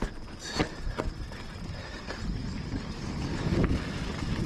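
Mountain bike riding over a sandy trail with tree roots: a steady rumble of tyres and wind on the action camera's microphone, with scattered clicks and knocks from the bike as it goes over bumps, getting louder toward the end.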